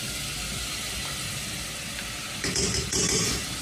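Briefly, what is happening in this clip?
A metal spoon clicking and knocking against a margarine tub and a saucepan while margarine is scooped into the pan.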